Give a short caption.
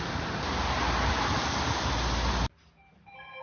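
Steady rushing noise of wind blowing on the microphone, with a low rumble.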